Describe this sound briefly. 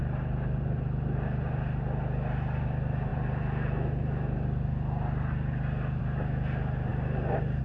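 Pressure washer running with a steady low engine drone, its high-pressure water jet hissing against a semi-truck's chassis, fuel tank and wheels, the hiss swelling and fading as the wand moves.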